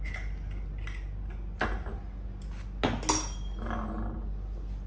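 Metal clinks and knocks as a screwdriver and the metal parts of a low-voltage transformer bushing are worked against a galvanized steel cover plate: a few separate clicks, with the loudest, ringing clink a little after three seconds in.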